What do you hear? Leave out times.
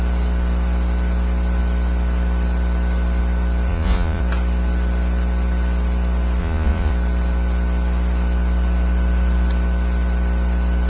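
Steady electrical mains hum with a stack of fainter, higher steady tones above it. A few faint clicks are scattered through it.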